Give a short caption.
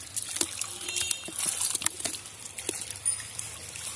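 Water trickling and dripping around a fishing net pulled onto a muddy pond bank, with small irregular splashes and wet slaps from the landed tilapia flapping in the mesh.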